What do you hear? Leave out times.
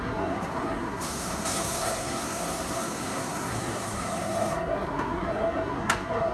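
Electric locomotive standing at the platform, humming steadily with a constant whining tone.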